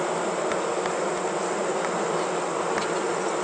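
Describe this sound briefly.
Honey bee colony in an opened hive box, a steady roar of many bees heard from just above the frames. A strong, busy colony.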